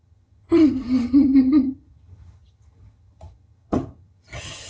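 A woman's short wordless vocal sound, like a hummed laugh, about a second long, then a single click and a long breathy sigh near the end.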